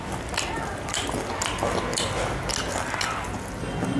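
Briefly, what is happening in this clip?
Close-up chewing and crunching of small whole curried fish eaten with rice by hand: a steady run of wet mouth clicks and crisp crunches of the small fish.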